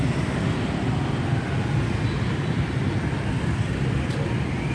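Steady street traffic: a continuous low rumble of motorbike engines passing on the road.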